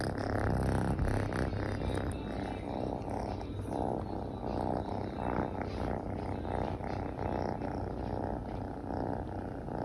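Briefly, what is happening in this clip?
Orange tabby kitten purring steadily close to the microphone, a continuous train of rhythmic pulses.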